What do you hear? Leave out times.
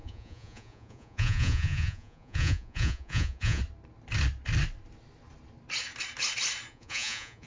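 Losi Mini B's Hobbywing EZRUN brushless motor and drivetrain run in a series of short throttle blips, each starting with a high-pitched whine.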